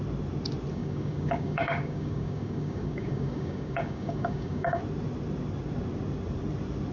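Hands mixing cooked rice in a steel bowl and picking banana slices off a glass plate: about six light clicks and taps against the dishes in small clusters, over a faint steady hum.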